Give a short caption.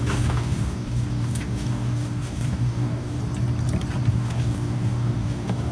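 Raccoons feeding on a wooden doorsill: scattered small clicks and pattering of chewing and paws, over a steady low hum.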